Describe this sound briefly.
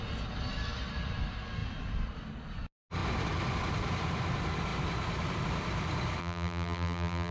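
Heavy farm diesel engines running steadily through several cut-together shots, with no speech.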